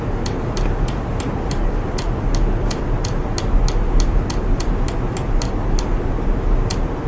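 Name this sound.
ultrasonic probe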